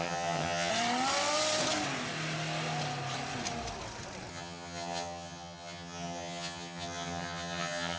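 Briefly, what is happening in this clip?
Off-road racing trucks' engines revving hard and dropping back over and over as they drive a dirt course.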